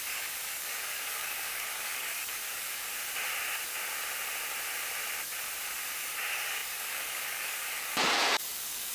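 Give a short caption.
Steady static hiss of a light aircraft's cockpit intercom audio while taxiing, with no clear engine note.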